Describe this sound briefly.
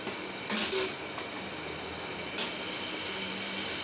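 Covered pan of fish curry simmering on an electric cooktop: a steady hum with a faint high whine.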